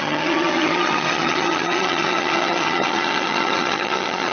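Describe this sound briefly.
Bosch ProPower 2000 W electric meat grinder running steadily while it grinds hard candy balls into powder.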